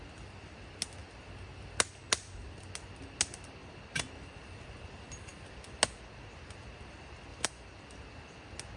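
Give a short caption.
Campfire crackling, with irregular sharp pops and snaps over a low steady rumble.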